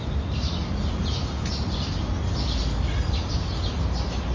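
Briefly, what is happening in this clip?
Small birds chirping in short, quick calls throughout.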